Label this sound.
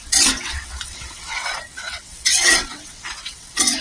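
deep frying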